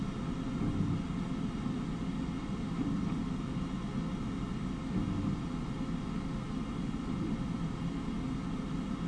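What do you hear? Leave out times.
Steady low rumbling hum of a visual field perimeter and the exam room while a test runs.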